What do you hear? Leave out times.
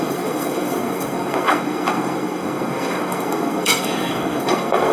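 Kitchen knife cutting pineapple into small pieces on a plastic cutting board: irregular knocks of the blade on the board, with clinks as pieces are set onto a plate, over a steady low hum.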